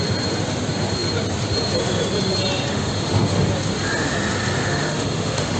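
Steady outdoor crowd noise: a dense wash of background chatter and movement from a group of people, with a faint thin whine for about a second, around three and a half seconds in.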